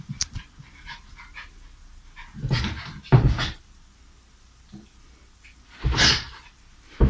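Miniature schnauzer puppy playing with a latex balloon on carpet: short noisy scuffles and bumps, four bursts a few seconds apart.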